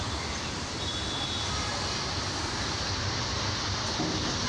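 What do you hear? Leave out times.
Approaching diesel locomotive hauling a container freight train: a steady low engine drone that slowly grows louder.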